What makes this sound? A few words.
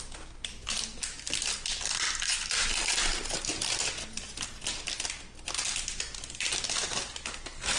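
foil wrapper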